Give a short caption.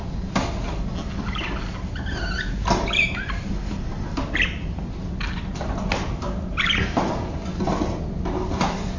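Budgerigars chirping in short, scattered calls, with light clicks from a wire cage being handled.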